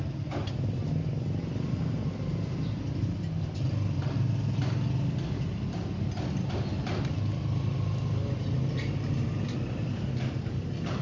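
Yamaha Mio i scooter's single-cylinder engine running steadily with its CVT cover off, with a few scattered light clicks.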